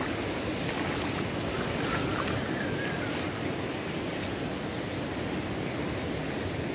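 Small waves washing up onto a sandy beach: a steady rush of surf, with a few faint high chirping calls about one and a half to two and a half seconds in.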